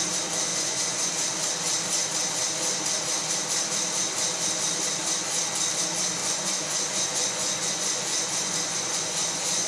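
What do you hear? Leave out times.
Fracino Roastilino hot-air coffee roaster running steadily, its blower hissing while the coffee beans tumble and rattle in the glass roasting chamber.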